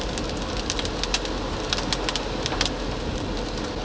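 Steady road and engine rumble of a moving vehicle, with raindrops hitting the car in irregular taps.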